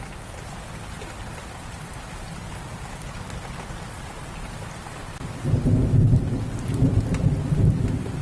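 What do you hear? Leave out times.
Steady rain falling.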